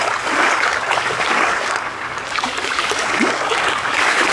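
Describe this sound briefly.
Harbour water lapping and splashing against moored boat hulls and the quay, swelling and falling irregularly.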